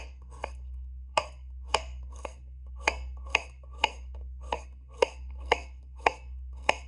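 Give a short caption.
Knife slicing a cucumber into thin rounds on a bamboo cutting board.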